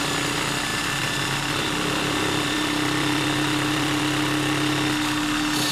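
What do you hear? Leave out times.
A vacuum cleaner running and sucking air through a LEGO single-cylinder sliding-valve vacuum engine, which spins fast, up to about 1,800 RPM with no lubrication.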